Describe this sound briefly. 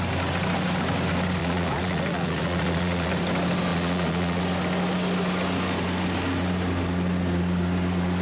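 Kubota DC-70 Plus combine harvester's diesel engine running steadily under load as the machine cuts and threshes rice, a loud, even drone with a deep hum and the clatter of the cutting and threshing gear.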